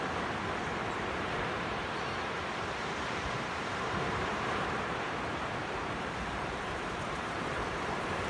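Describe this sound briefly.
Small sea waves breaking and washing up a sandy beach.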